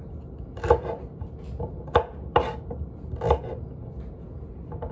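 A paring knife chopping celery on a wooden cutting board: about four sharp knife strikes against the board at uneven intervals, with a few fainter taps between them.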